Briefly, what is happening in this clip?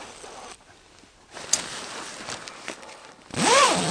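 Tent door zipper being pulled in short runs, its pitch rising and falling with the speed of the pull.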